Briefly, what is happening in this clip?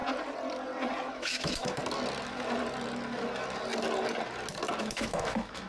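Steel Beyblade spinning tops whirring steadily on a plastic stadium floor.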